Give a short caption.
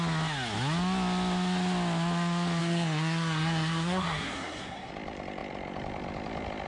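Gas chainsaw run up to full throttle in two bursts.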